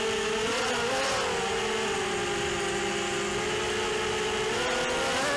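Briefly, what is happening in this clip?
Brushless motors and propellers of a ZMR180 racing quadcopter whining in flight, the pitch wavering up and down with the throttle.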